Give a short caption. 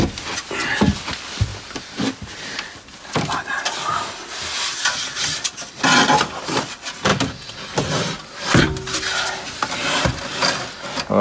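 Knocks, scrapes and rubbing as a metal-cased Victron Multiplus inverter/charger is handled and slid into a wooden under-seat locker, with one sharp knock late on, the loudest.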